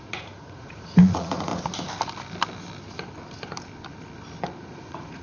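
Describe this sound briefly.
A cat licking and nosing at an empty food bowl: small wet clicks and ticks of tongue on the bowl.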